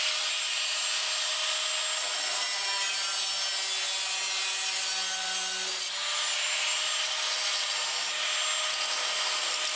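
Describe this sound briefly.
Electric arc welder laying a continuous weld on steel.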